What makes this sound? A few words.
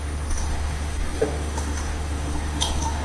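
computer mouse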